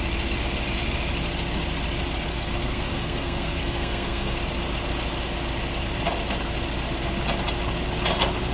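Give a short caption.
Caterpillar 324D L excavator's diesel engine running under hydraulic load as it digs and swings.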